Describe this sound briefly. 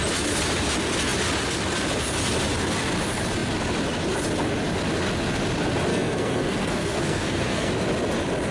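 Freight train cars (covered hoppers, open hoppers and boxcars) rolling steadily past close by: a continuous rumble of steel wheels on rail with clickety-clack over the rail joints.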